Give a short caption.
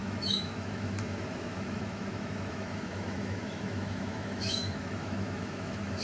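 A pot of soup boiling hard on an electric stove under a steady hum, with a dozen or so light, sharp clicks of a metal ladle and fork against the pot as it is stirred.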